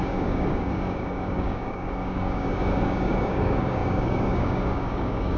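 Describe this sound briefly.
Yamaha MT-15's single-cylinder engine running under way, heard from the rider's seat over steady wind and road noise.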